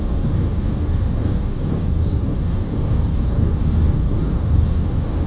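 Steady low hum and hiss of room tone, with no distinct sound events standing out.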